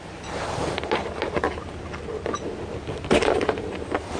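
A few faint, scattered clicks and scratches of fingers handling a Mobula7 micro quadcopter to pull its small battery plug, with a short cluster of clicks a little past three seconds in.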